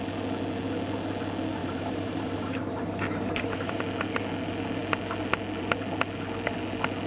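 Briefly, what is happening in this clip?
Distillate dripping from a copper pot still's outlet pipe into a stainless steel funnel on a glass jug.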